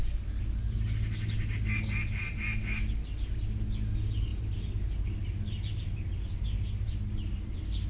頭屋鄉北岸道路, Miaoli County - Birds call
Near the reservoir, sound of the plane, Birds sound, Binaural recordings, Sony PCM D100+ Soundman OKM II